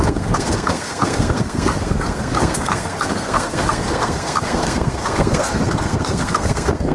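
A horse's hooves clip-clopping on a paved road at a steady pace, a few even beats a second, over the low rumble of the moving buggy.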